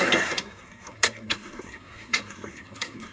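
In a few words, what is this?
embroidery machine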